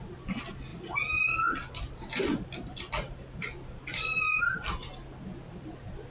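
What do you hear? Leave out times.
Kitten meowing loudly at a closed door to be let out, two drawn-out calls that rise in pitch, with a few sharp clicks and a knock in between.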